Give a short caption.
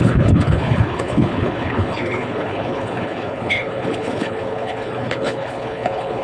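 Corrugated cardboard packaging being handled and opened.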